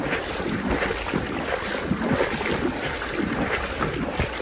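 Water sloshing and splashing around legs wading through shallow lake water below knee depth, with wind buffeting the microphone.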